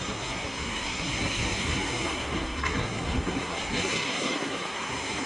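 West Midlands Railway Class 170 Turbostar diesel multiple unit running slowly into a platform, a steady diesel rumble with wind on the microphone. A brief high squeak about halfway through.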